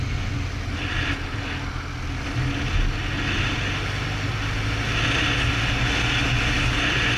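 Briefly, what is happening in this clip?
BMW touring motorcycle riding at highway speed.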